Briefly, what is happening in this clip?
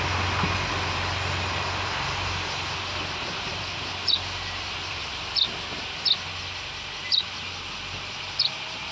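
Two coupled diesel railcars, a JR Shikoku 1000 series and a Tosa Kuroshio Railway 9640 series, pulling away.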